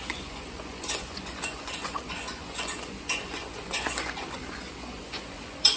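Plastic water bottle being handled and shaken to mix in electrolyte powder: a run of light plastic clicks and rattles, then one sharp click about five and a half seconds in as the cap is twisted.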